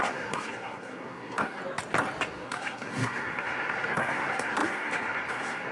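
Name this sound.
table tennis ball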